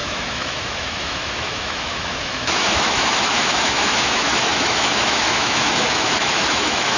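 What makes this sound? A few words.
running water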